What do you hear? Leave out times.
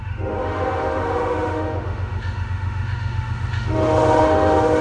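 Diesel freight locomotive air horn sounding the grade-crossing signal of long, long, short, long as the train approaches, each blast louder than the last. Under it the locomotive's rumble builds, with a crossing bell ringing early on.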